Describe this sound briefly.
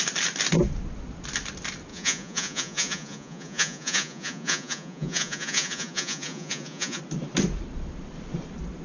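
Thunderclap v3 M magnetic 3x3 speedcube being turned at speed: fast runs of plastic clicking.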